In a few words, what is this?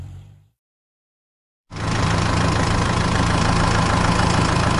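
tractor engine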